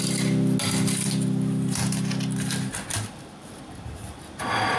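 Knife and fork clinking and scraping against a ceramic plate while cutting through a fried filo roll, with a few sharp clicks. A steady low hum underneath stops about three seconds in.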